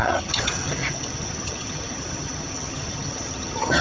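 Steady high-pitched drone of insects, over a faint low rumble and a few light knocks from the camera being handled.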